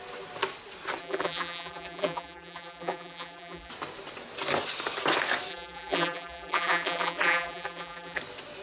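Handling noises of a flexible cloth tape measure being laid along model railroad track: light rustling and scattered small taps and clicks as fingers press the tape against the rails, with a longer rustle about halfway through and a few sharper taps near the end.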